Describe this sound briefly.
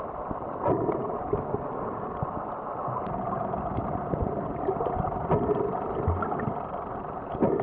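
Boat and water noise with a low steady rumble.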